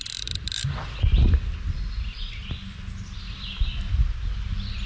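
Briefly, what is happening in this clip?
Outdoor ambience at a slow stream in light rain: running water with bird calls.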